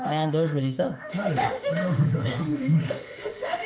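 Men talking with chuckling and short laughs mixed in.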